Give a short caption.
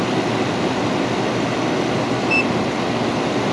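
General Electric rooftop RV air conditioner running with its shroud off, compressor and condenser fan on high after start-up: a steady fan-and-compressor noise with a low hum. A few short high beeps sound now and then over it.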